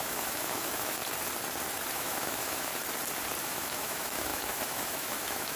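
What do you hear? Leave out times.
Heavy rain falling steadily on a tent tarp and the surrounding forest, with scattered drops tapping.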